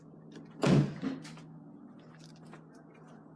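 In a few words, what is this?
door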